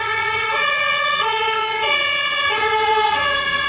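Two-tone sirens of German fire engines responding, each stepping back and forth between a high and a low note about every two-thirds of a second. Sirens from more than one truck overlap out of step with each other.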